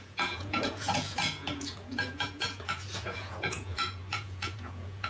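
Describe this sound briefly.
Chopsticks clicking and scraping on a plate in many short, irregular taps while picking up the last spicy ramen noodles.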